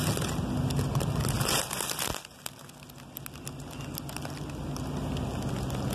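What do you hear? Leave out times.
Dry leaves and grass crunching and crinkling in four short bursts of rustling, with scattered small crackles and a faint low hum between them.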